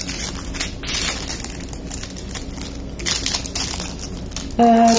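Small plastic bags of diamond painting drills crinkling and rustling in quick crackles as they are handled. A woman hums briefly near the end.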